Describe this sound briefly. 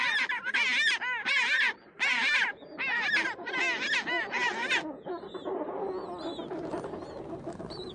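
A colony of king penguins calling: many loud calls with a fast, wavering pitch, overlapping one after another.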